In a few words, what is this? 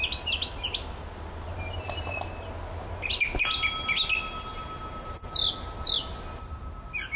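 songbird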